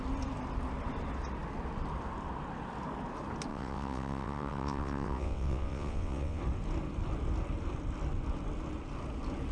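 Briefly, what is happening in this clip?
Bicycle tyres rolling on pavement.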